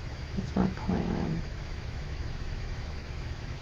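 A steady low background hum, with a woman's voice briefly saying a few words about half a second in.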